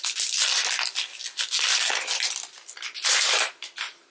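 Trading card pack wrapper crinkling and tearing as it is handled and opened, in a run of uneven rustling bursts that die away near the end.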